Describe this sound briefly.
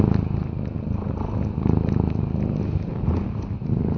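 Bengal cat purring steadily while it kneads and suckles a fringed blanket.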